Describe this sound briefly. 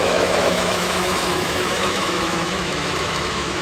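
HO-scale model train, a steam locomotive and passenger carriages, running past on the track.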